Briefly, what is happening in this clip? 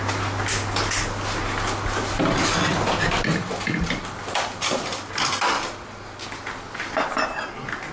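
Scattered metallic clinks and clanks of scooter CVT transmission parts and tools being handled on a steel lift deck.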